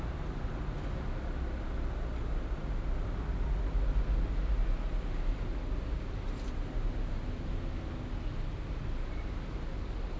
kleine nebengasse am sonntag nachmittag im herbstwind, blättern fliegen und rascheln, wenige passanten, die lüftung der tiefgarage
soundmap nrw
social ambiences/ listen to the people - in & outdoor nearfield recordings
kolpinghaus, garagenzufahrt